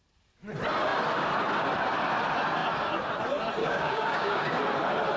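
Sitcom studio audience laughter, starting suddenly under a second in after near silence and continuing loudly.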